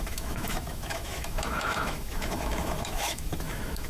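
Plastic parts of a Tamiya 1:6 Honda Africa Twin model kit clicking and tapping against each other, a string of light irregular clicks as they are handled and test-fitted together without glue.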